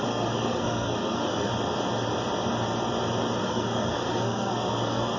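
Steady low electrical hum with a faint hiss: room tone.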